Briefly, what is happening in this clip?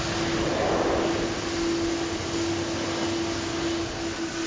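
Jet airliner engine noise at an airport.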